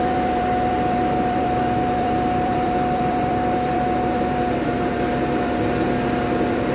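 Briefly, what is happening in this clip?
Asphalt paver running steadily while laying asphalt: an engine drone with a steady whine over it.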